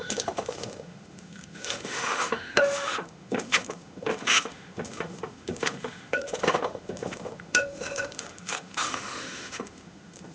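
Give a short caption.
A utensil clinking, knocking and scraping against a pot while a thick hot pot of ramen noodles and mochi is stirred, with short ringing pings.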